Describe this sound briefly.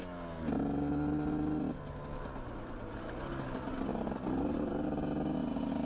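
GPX Moto TSE250R dirt bike's 250 cc single-cylinder engine, fitted with a FISCH spark arrestor, running under load as the bike is ridden, revs rising and falling with the throttle.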